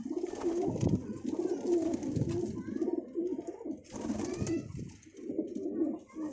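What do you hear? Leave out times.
Many domestic pigeons cooing together in a loft, a continuous low warbling chorus.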